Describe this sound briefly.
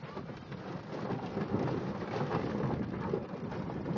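Metal flat-bottomed boat hull being dragged over dirt and gravel: a continuous rough scraping and rattling dotted with many small knocks.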